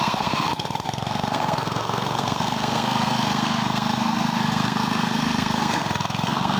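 Dynamark riding lawn tractor's engine running while it is driven. The note shifts about half a second in, then holds steady.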